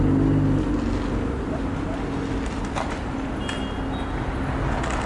Woodward Ave, Ridgewood, NY, USA - Early Afternoon in Ridgewood, Queens
Traffic sounds on the intersection between Woodward Ave and Cornelia St. in Ridgewood, Queens.
United States, March 2022